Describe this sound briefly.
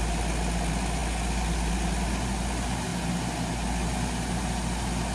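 Yanmar ViO80-1A mini excavator's diesel engine running at a steady speed while the boom, arm and bucket are worked.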